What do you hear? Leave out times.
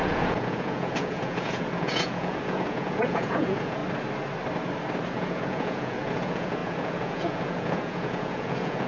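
A kitchen knife cutting through a loaf of bread on a wooden cutting board, with a few sharp knocks and crunches.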